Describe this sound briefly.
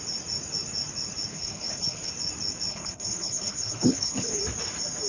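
Insects trilling steadily in a high, evenly pulsing tone.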